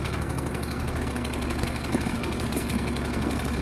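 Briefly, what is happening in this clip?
Benelli Quattronove X (49X) 50cc two-stroke scooter engine idling through an aftermarket expansion-pipe exhaust.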